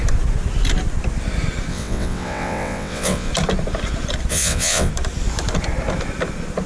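Bar clamps being fitted and tightened on a steam-bent red oak strip against a plywood bending form: scattered clicks and knocks of metal and wood, with a short scraping rasp about four and a half seconds in.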